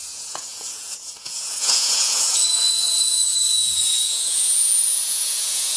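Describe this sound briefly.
Air hissing out of a car tyre through its valve stem.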